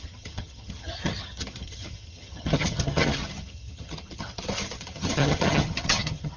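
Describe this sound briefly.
Domestic fowl calling in scattered bouts.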